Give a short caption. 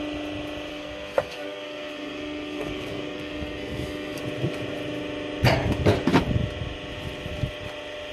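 Split firewood logs knocking against each other as they are set onto a woodpile: a few separate wooden clunks.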